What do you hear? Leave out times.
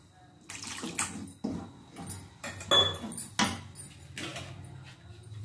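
Wooden spatula stirring a thin, freshly watered tomato-chilli gravy in a metal kadai, the liquid sloshing, with about half a dozen knocks and scrapes of the spatula against the pan's side.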